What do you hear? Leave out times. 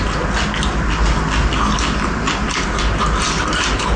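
Close-miked chewing of a fried chicken samosa, with many small sharp crunches and crackles as the crisp pastry is bitten and torn apart by hand.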